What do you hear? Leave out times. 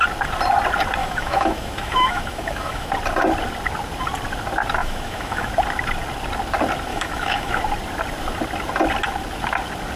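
Underwater ambience picked up through a camera's waterproof housing: scattered, irregular clicks and ticks over a steady hum.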